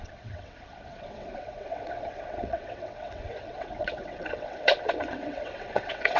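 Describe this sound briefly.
Underwater pool sound.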